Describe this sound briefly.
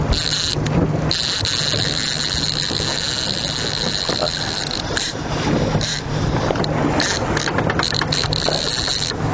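Yamaha 150 outboard motor running steadily at trolling speed, a low even hum under the rush of wind and water at the stern.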